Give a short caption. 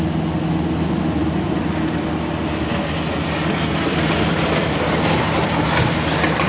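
Steady mechanical hum with several fixed tones underneath.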